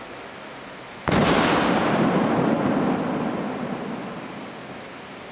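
A homemade aerial firework shell bursts with one sudden loud bang about a second in, followed by a long rumbling tail that fades away over about three seconds. At the start, the tail of an earlier burst is still dying away.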